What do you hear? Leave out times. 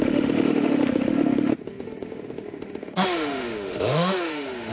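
Chainsaw engine revving up and down with throttle blips and running at full throttle.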